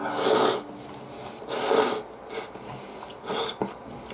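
Cold ramen noodles (hiyashi chuka) being slurped off chopsticks: about four slurps, the two loudest about a second and two seconds in, with shorter ones after.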